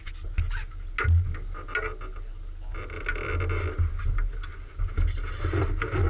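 Wind buffeting the microphone on an open fishing boat at sea, a ragged low rumble, with a few sharp knocks from the deck and a rattly stretch about three seconds in.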